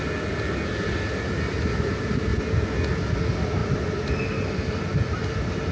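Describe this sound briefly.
Steady rumble of city traffic and passing vehicles.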